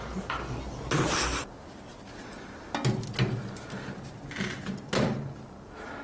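Household things being handled and moved: a run of short knocks and scrapes, the loudest about a second in, with a few lighter ones spread through the rest.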